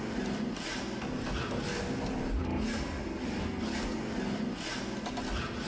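Rhythmic rasping, scraping noise repeating about twice a second, with one deep thud about two and a half seconds in, laid down as the film's soundtrack.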